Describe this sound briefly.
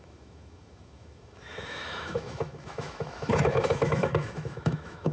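Recording phone handled at close range.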